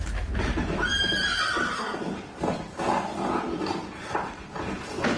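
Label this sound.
horse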